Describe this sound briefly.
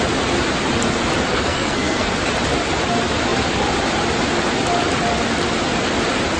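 Heavy rain pouring steadily onto concrete and grass, an even hiss with no let-up.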